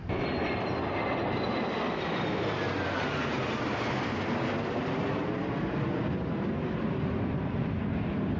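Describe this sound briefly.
Military aircraft flying low overhead: a loud, steady rush of engine noise.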